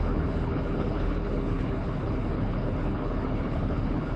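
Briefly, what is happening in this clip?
Inside a moving 2006 Gillig hybrid bus, its Cummins ISB 5.9 L diesel and Allison EP40 hybrid drive running.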